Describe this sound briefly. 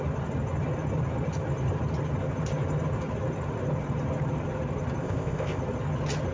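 Volzhanin-5270 city bus heard from inside the passenger cabin while under way: a steady low drone of its diesel engine mixed with road noise.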